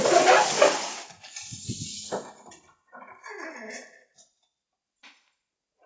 Sound effects > Objects / House appliances
sunroom door open and close at different speeds
close, door, notabanana, open